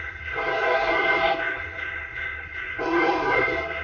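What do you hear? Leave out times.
A Metrolink commuter train's horn sounds three blasts, the last the longest and loudest, as the train approaches a grade crossing. Under the horn.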